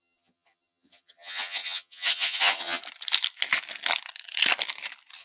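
Wrapper of a Topps Chrome Update trading-card pack being torn open and crinkled by hand, starting about one and a half seconds in.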